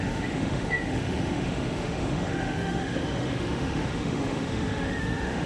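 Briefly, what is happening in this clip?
Rotogravure printing press running while printing aluminum foil: a steady mechanical hum and whir from its rollers and drives.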